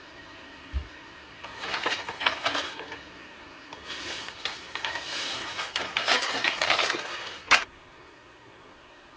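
A low thump as a plastic laundry basket is set down, then paper and plastic bags rustling and crinkling in bursts as they are picked up and handled, ending in a sharp click.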